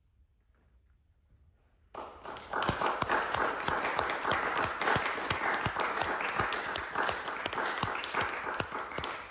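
An audience applauding, starting suddenly about one and a half seconds in after near silence and easing off near the end.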